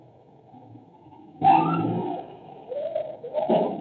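An animal calling: a pitched call about one and a half seconds in, lasting under a second, then a run of shorter calls near the end.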